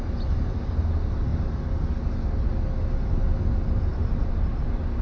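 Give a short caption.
Car on the move: a steady low rumble of engine and road noise with a constant hum.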